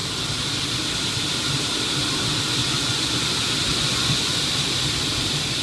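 Wind rushing over a Grob Twin Astir glider's canopy, heard from inside the cockpit, growing slightly louder as the glider dives to pick up airspeed, with a faint steady high whistle through it.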